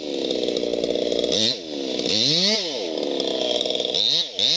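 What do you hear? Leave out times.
Chainsaw cutting into the base of a large tree trunk: the engine runs at high revs, its pitch sagging each time the bar bites into the wood and climbing again as the load eases. Several times the throttle is let off and opened back up, giving quick falls and rises in pitch.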